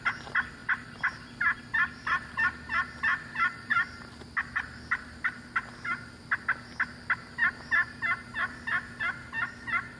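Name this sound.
turkey call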